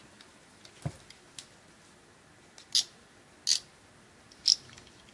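A handful of short, sharp clicks about a second apart, the first with a soft thump, as a Shimano TLD 30 two-speed lever-drag fishing reel is handled and turned over.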